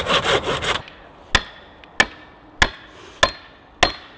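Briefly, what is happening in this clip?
A hand saw rasping quickly through a green branch.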